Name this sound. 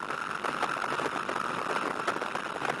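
aircraft engine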